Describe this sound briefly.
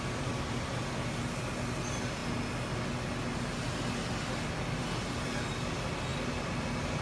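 An engine running steadily under a constant hiss.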